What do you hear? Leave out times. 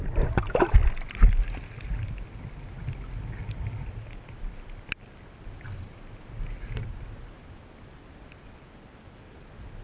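Sea water splashing, sloshing and gurgling around a Greenland skin-on-frame kayak as it is capsized and rolled back upright.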